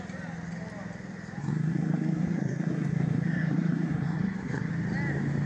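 Street traffic noise: a motor vehicle engine running nearby, louder from about one and a half seconds in, with faint voices in the background.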